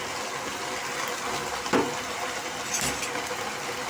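Sweet rice in sugar syrup sizzling steadily in a nonstick pan over a high gas flame as the syrup cooks off. A wooden spatula knocks sharply against the pan about one and a half seconds in, and more lightly about a second later.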